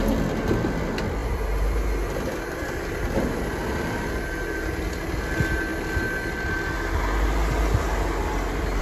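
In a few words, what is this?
jeep engine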